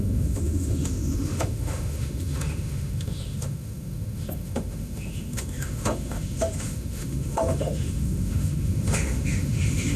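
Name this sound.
background noise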